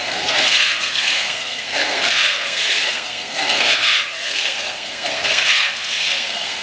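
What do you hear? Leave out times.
Raw peanuts tumbling and rattling against the inside of a rotating stainless-steel spiral mixing drum: a continuous scraping rush that swells and eases in a rough rhythm as the drum turns.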